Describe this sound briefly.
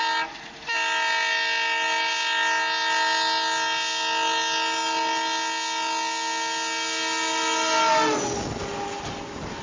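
WDM-3D ALCo diesel locomotive approaching at speed with a growing rumble.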